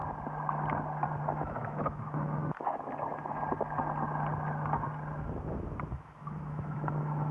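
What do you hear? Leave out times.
Underwater sound picked up by a diver's video camera: water rushing and sloshing with a scatter of sharp clicks, over a steady low hum.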